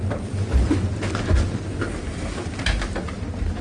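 Soft footsteps going down wooden stairs: a few irregular thuds over a low steady hum.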